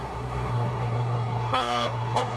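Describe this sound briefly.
Heavy trucks' air horns blast several times in a row. Diesel engines rumble past.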